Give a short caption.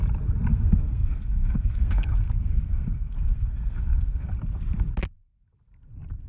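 Wind buffeting the microphone of a camera on a sea kayak's deck as the boat pitches through choppy waves, with water splashing against the hull and over the lens now and then.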